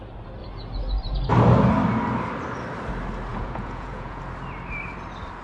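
A car passes close by, starting suddenly about a second in and fading away over the following seconds. A bird chirps briefly near the end.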